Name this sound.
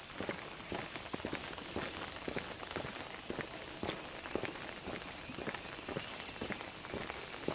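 insects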